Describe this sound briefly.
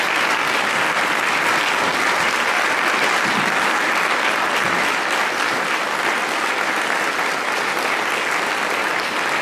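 Sustained applause from many people clapping.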